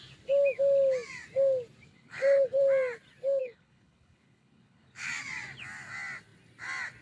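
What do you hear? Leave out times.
Birds calling.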